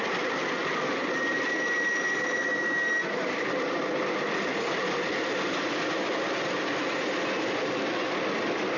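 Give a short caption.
Miniature ridable park railway train running along its track: a steady rolling rumble of small wheels on the rails with a faint even whine.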